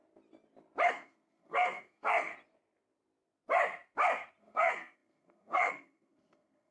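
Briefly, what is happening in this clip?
Dog barking over and over, about thirty sharp barks in quick runs of two to five with short pauses between runs: agitated barking at a blimp flying overhead.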